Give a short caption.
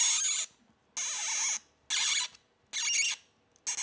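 M3 spiral tap in a T-handle tap wrench, turned by hand, cutting threads into a motherboard tray.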